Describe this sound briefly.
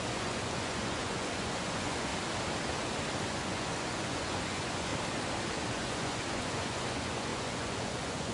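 Large waterfall in flood, brown floodwater pouring over a rock ledge and through rapids: a loud, steady rush of water that never lets up.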